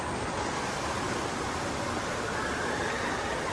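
Steady rush of water pouring and foaming down the open lanes of a water slide.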